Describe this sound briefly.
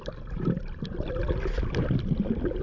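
Water gurgling and bubbling against an action camera held underwater, muffled and continuous.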